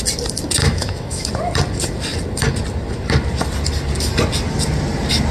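Basketball bouncing on a concrete driveway: five bounces about a second apart, then the bouncing stops. A low steady rumble builds near the end.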